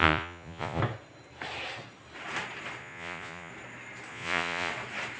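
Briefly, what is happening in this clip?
Wooden spatula knocking and scraping against a nonstick pan while stirring thick noodle soup.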